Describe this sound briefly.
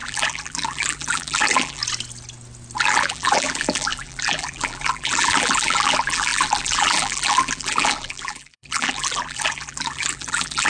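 A dog making faint whines over a low rumble.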